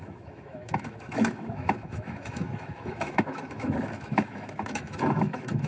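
Irregular clicks, knocks and rubbing as a thick nylon handline is hauled hand over hand aboard a small fishing boat, the line running over the side and dropping in coils on the deck.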